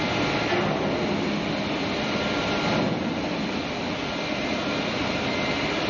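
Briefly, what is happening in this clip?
Double-twist wire bunching machine running at speed: a loud, steady whir with thin, high, constant whining tones over it.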